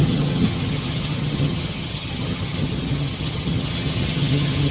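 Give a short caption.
Thunderstorm.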